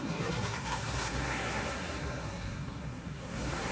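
Pressure washer running: a steady hiss of high-pressure water spray over the low hum of the machine's motor.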